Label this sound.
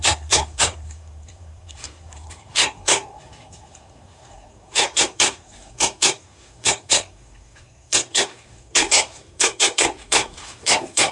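staple gun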